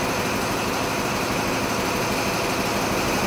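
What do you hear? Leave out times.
Class 43 HST power cars' MTU diesel engines working hard as the train pulls away, a steady engine note with a high whine.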